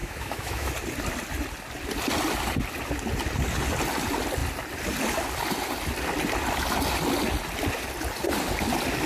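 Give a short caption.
Wind gusting on the microphone, with water lapping at a rocky shore.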